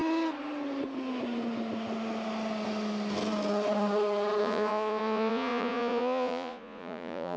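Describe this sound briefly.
Norton RC588 racing motorcycle's twin-rotor Wankel engine running at speed.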